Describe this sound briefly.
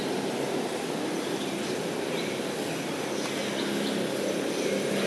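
Outdoor ambience.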